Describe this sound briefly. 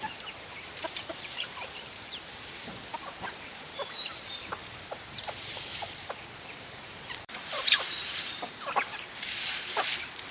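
Chickens clucking.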